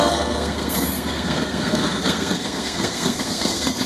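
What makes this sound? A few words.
freight train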